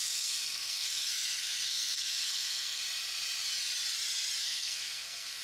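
Hand sprayer on a garden hose fitting spraying a fine jet of water onto photoresist film on a washout board, a steady hiss that eases slightly near the end. The water is washing out the unexposed photomask to open the stencil.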